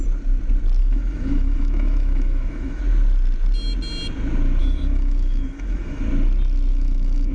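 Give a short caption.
Scooters riding through city traffic, heard from a camera mounted on a moving motorbike: a steady engine hum under heavy wind rumble on the microphone.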